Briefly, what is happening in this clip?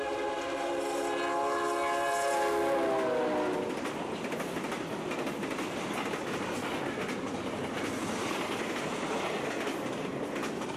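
CSX double-stack intermodal freight train passing at speed.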